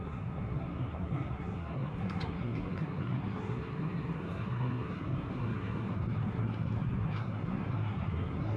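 Steady low background rumble, with a few faint scattered clicks of cats chewing food out of plastic tubs.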